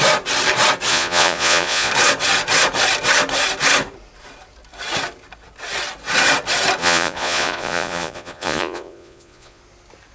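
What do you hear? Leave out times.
Wooden-handled handsaw cutting through a rough-sawn timber plank in steady, rapid back-and-forth strokes.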